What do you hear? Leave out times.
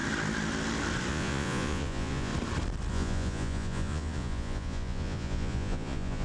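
KZ shifter kart's 125cc two-stroke engine at racing speed, its revs rising and falling again and again through gear changes and corners.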